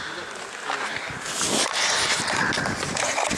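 Footsteps scraping and crunching on a rocky trail, with a few sharp knocks, the loudest about one and a half seconds in and again shortly before the end, mixed with the knocks of the camera being handled.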